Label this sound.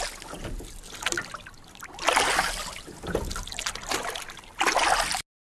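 water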